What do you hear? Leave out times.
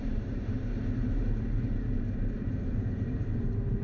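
2013 Scion FR-S's 2.0-litre flat-four engine running hard on a race track, heard from inside the cabin under heavy road and wind noise. Its pitch rises and falls several times with throttle and gear changes.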